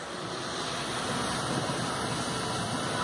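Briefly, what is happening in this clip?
Steady whirring of small electric RC J3 Cub model planes' motors and propellers in flight.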